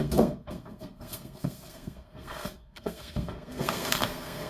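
Packaging being handled while a tiller is unboxed: a knock at the start, then irregular rustling and scraping, with a longer stretch of rustling near the end.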